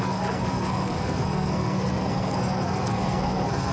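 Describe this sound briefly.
Steady low mechanical hum with a few faint clicks and creaks as a styrofoam clamshell container is handled and opened.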